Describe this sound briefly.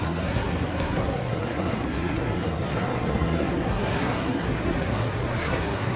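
City street ambience: a steady low rumble of road traffic under a general haze of street noise.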